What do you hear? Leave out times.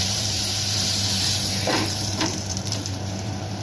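Garlic butter sizzling steadily on a hot iron tawa as a slice of bread is wiped through it and set down to fry.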